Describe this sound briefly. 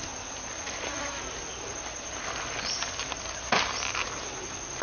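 Insects chirring steadily in one high-pitched tone, with a few sharp clicks and taps over it.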